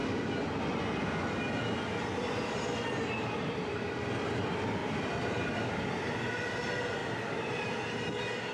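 Double-stack intermodal container train's well cars rolling past: a loud, steady rumble of steel wheels on rail, with thin squealing tones wavering over it.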